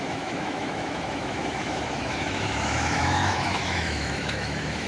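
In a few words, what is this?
truck engine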